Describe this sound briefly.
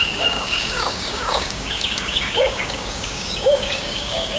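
Songbirds calling and chattering.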